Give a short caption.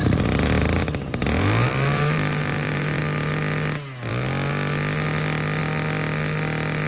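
Maruyama MB320 32cc two-stroke brush cutter engine revved at full throttle in four long steady stretches, its pitch falling briefly and climbing back between them as the throttle is let off and squeezed again.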